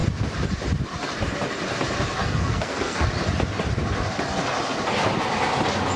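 Railroad passenger car rolling along, its wheels clattering over the rail joints over a steady low rumble.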